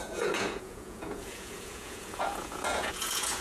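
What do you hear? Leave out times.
Cookware clatter: a saucepan lid and metal utensils knocking against the pot.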